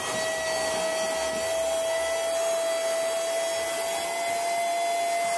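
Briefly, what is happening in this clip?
LT-117 handheld cordless vacuum cleaner running with a steady high motor whine as its crevice nozzle sucks up scraps of tissue paper.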